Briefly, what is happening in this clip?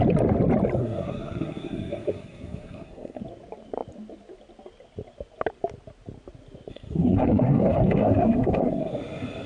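A scuba diver's exhaled breath bubbling out of the regulator, heard underwater.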